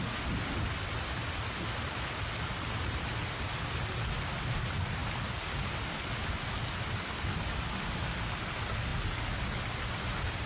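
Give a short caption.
Heavy rain falling steadily on a pond and a thatched roof, an even hiss with a continuous low rumble of distant thunder underneath that swells now and then.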